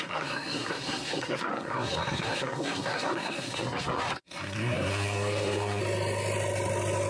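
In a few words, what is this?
vehicle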